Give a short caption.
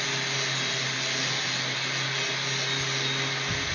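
Angle grinder working rust off a steel pipe: a steady abrasive grinding hiss with the motor's hum underneath, the pitch and load shifting a little as the tool is moved along the pipe.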